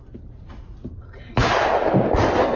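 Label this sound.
shotgun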